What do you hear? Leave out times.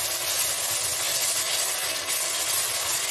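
Blended green spice paste sizzling steadily in hot oil in a pressure-cooker pan while it is stir-fried with a wooden spatula: the base masala frying off its raw smell.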